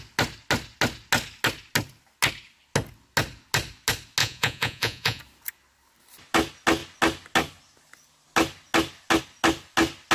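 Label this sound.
tool strikes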